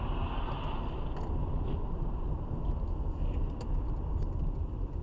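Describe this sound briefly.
A car's steady road noise heard from inside the cabin while driving at highway speed: a low rumble of tyres and engine.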